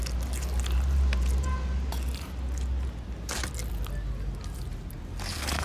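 A spoon scraping wet cat food out of a tin can onto a paper plate in a few short scrapes, with a cat chewing the chunks; a steady low rumble runs underneath.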